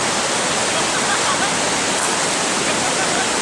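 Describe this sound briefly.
Steady rushing of white water pouring through the rapids of a concrete artificial slalom channel.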